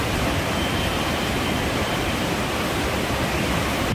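Steady rushing roar of the Reuss river's waterfall in a rocky gorge. It is an even wash of water noise with no rhythm, and it cuts off sharply near the end.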